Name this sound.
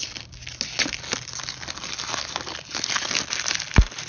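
shrink-wrap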